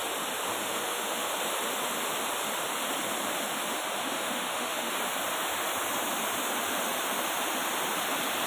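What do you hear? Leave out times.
Water of a shallow stream rushing over flat rock slabs and small cascades: a steady, even rush that does not change.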